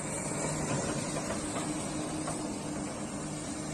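Komatsu PC200 excavator's six-cylinder diesel engine running at a steady, even hum over a constant hiss.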